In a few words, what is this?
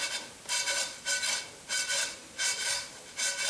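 frying pan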